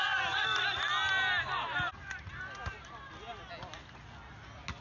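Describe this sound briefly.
Men's outdoor volleyball game.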